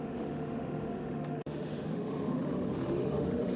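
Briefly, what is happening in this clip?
A Gillig Advantage diesel transit bus with a Cummins ISL9 engine and Allison transmission running under way, with a whine that glides up and down in pitch.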